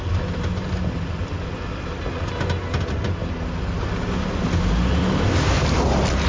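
Truck engine running with a steady low hum as it drives an off-road trail, with scattered clicks and knocks. A louder rushing hiss comes in near the end, then the sound drops away briefly.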